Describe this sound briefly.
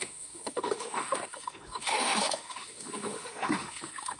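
Canoe being paddled.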